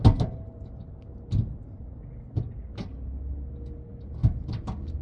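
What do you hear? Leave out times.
Hand tools clicking and knocking at irregular intervals while a steel hydraulic line is fitted and tightened onto an HWH slide-out cylinder.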